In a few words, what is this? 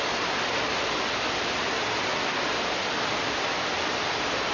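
water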